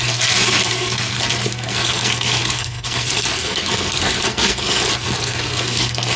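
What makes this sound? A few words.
clicks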